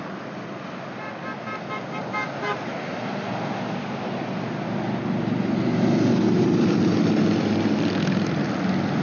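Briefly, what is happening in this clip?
Freeway traffic passing.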